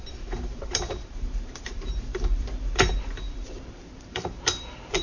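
Scattered light clicks and soft taps at irregular intervals, a few a little sharper, from hands handling the kneaded pizza dough and the kitchen things around it. The stand mixer is not running.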